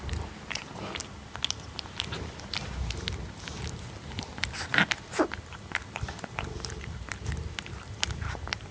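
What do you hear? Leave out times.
Two-week-old mastiff puppy licking and lapping soft food off a metal spoon: faint wet smacking clicks in quick, irregular succession.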